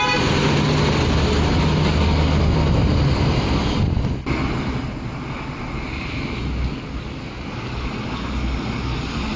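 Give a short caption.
Diesel engines of heavy dump trucks (Kenworth and Western Star) driving past one after another in city traffic.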